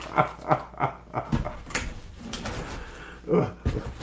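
Bubble wrap and cardboard crackling and rustling as packed items are lifted out of a box. Faint laughter trails off at the start, and there is a short vocal sound near the end.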